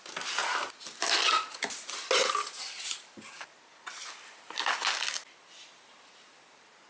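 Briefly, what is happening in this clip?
Packaging being handled: a cardboard box and a large plastic bag rustling and crinkling in bursts.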